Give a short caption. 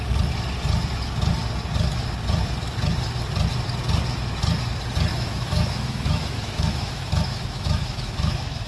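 Diesel dump truck engine running while its hydraulic hoist raises the loaded tipper bed to dump soil.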